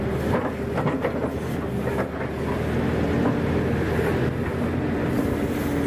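Crawler excavator's diesel engine running under load, with hydraulics working the bucket through wet mud and scattered knocks and clanks from the bucket and arm. Near the end the sound drops off suddenly.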